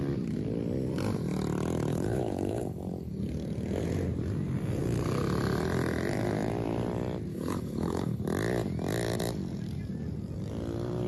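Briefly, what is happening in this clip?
Dirt bike engines revving and accelerating on a dirt race track, their pitch rising and falling over and over as the riders throttle up and ease off through the corners.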